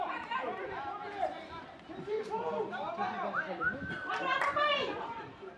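Several voices at a football pitch chattering and calling out over one another, with a loud, high shout about four and a half seconds in.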